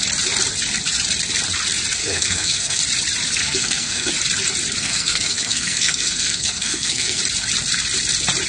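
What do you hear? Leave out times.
Steady rushing hiss, like running water, unchanging throughout, with a few faint soft knocks.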